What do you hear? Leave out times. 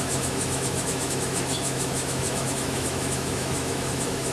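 Soft, rapid, rhythmic scratching as fingers rub a cat's fur around its head and cheek.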